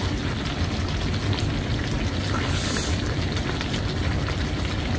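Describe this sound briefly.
Chicken afritada's tomato sauce simmering and sizzling in a frying pan, a steady bubbling crackle as it reduces.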